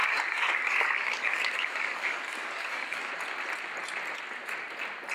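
Audience applause: many people clapping, loudest at first and gradually tapering off toward the end.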